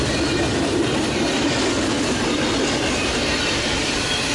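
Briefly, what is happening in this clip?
Double-stack intermodal freight train rolling past, its loaded container well cars rumbling steadily on the rails with thin squeals from the wheels.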